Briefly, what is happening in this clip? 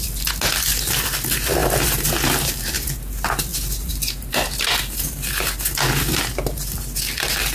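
Hands snapping and crumbling dry, dyed powder blocks: sharp crunchy snaps scattered through a steady gritty crumbling and the hiss of sifting powder, broken by a few short pauses.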